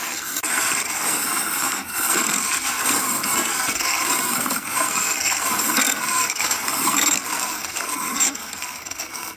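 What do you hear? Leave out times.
Wood lathe running while a turning gouge cuts into a spinning blank of coloured pencils set in epoxy: a rough, continuous cutting and scraping noise that swells and eases as the tool bites.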